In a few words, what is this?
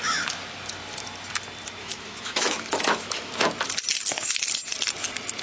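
bird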